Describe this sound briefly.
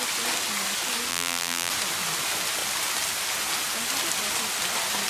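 Steady rain, an even hiss with no breaks, with a faint voice murmuring quietly beneath it.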